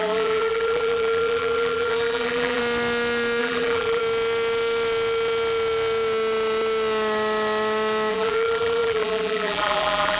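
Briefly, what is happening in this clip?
Fuel-burning engine of an aerobatic RC model aeroplane, heard from the onboard camera in flight, running as a steady high drone. Its pitch shifts with the throttle.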